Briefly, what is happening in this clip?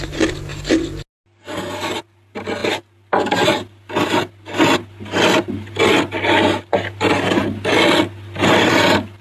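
A spoon scraping thick, packed freezer frost in repeated rasping strokes.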